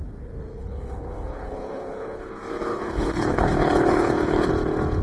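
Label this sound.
race truck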